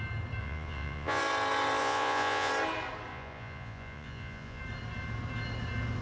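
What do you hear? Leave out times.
Empty coal hopper cars rolling past with a steady rumble and rattle.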